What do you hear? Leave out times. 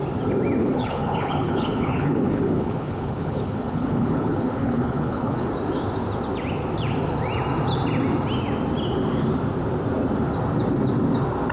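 Songbirds singing in repeated short phrases of quick stepped notes and trills, over a steady low ambient background, with a couple of faint sharp ticks.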